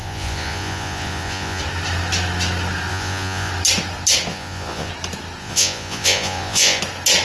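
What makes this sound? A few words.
wheel loader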